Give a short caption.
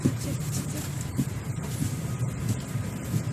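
Steady low rumble and hiss of an airliner cabin.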